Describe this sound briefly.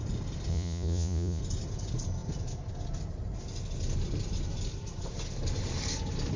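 Inside the cab of a 2021 Peterbilt 337 truck on the move: the diesel engine runs at about 1,200 to 1,500 rpm under a low, steady road and tyre rumble. A few short knocks and rattles come through.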